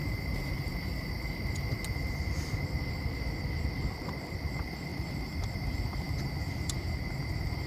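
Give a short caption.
Steady high-pitched chorus of crickets, a constant drone at two pitches.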